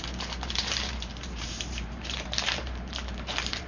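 Crinkling and crackling of a shiny foil blind-box bag being squeezed and pulled at while someone struggles to open it, in a quick irregular run of rustles.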